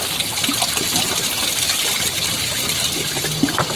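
Steady trickling of running water, with two short, sharp sounds near the end.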